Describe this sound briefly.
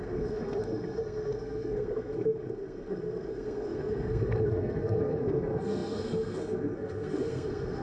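Steady droning hum of a boat engine heard through the water, with a strong low tone and fainter higher tones over it. Three brief hissing bursts cut in over the hum.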